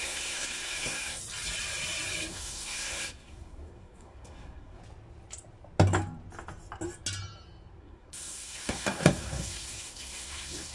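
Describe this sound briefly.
Kitchen tap running into a stainless steel sink as vegetables are rinsed under the stream. There are occasional knocks and clinks.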